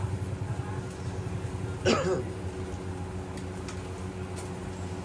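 A steady low drone of kitchen equipment, with a sharp metal clatter of cooking utensils about two seconds in and a shorter knock near the end.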